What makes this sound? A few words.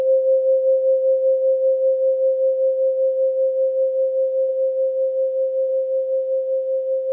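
tone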